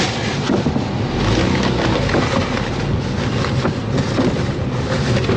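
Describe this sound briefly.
Paper grocery bags rustling and packages knocking as groceries are handled and loaded into a portable fridge.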